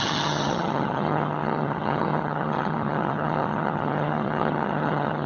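Metro train standing at the platform with its doors open: a steady rumbling noise of the train and station, with a short sharp hiss of released air right at the start.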